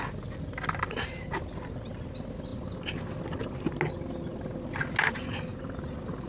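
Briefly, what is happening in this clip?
Scattered short rustles and knocks over a faint steady high-pitched hum.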